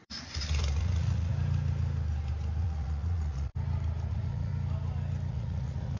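Toyota Corolla KE70's engine running through its newly fitted exhaust: a steady low drone that starts abruptly a moment in, broken by two very brief silent gaps.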